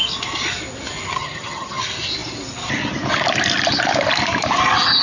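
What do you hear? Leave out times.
Steel spoon stirring milk in an aluminium karahi.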